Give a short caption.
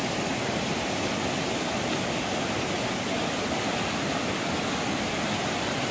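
Whitewater rapids rushing steadily over rocks, a continuous loud wash of water.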